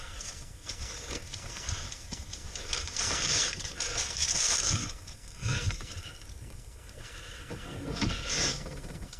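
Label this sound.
airsoft gun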